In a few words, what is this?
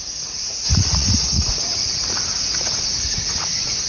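insects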